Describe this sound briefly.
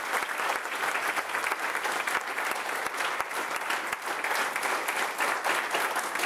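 Crowd applauding: dense, steady clapping that starts suddenly.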